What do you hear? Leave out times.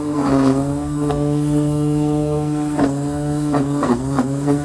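Cordless electric grass trimmer running with a steady motor whine that dips in pitch now and then as it takes load in the grass, with short clicks of the cutting line striking.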